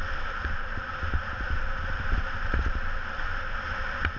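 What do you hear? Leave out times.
Wind buffeting the microphone of a camera on a moving bicycle: a loud, irregular low rumble in gusts.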